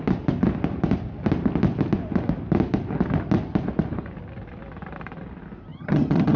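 Fireworks display: a rapid run of bangs and crackles from shells bursting, easing off about three and a half seconds in, then another quick volley of bangs near the end.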